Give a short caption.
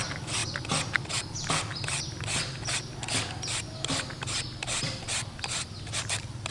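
A julienne peeler is scraped down a block of peeled white vegetable, shredding it into thin strips.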